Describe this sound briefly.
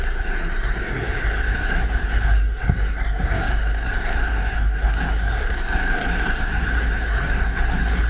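Go-kart engine running at speed, its note wavering up and down as the kart accelerates and slows through the corners, over a heavy low rumble of wind and vibration on the kart-mounted camera.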